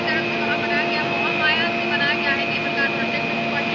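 Steady mechanical hum of cable-car ropeway station machinery, holding several fixed tones without change.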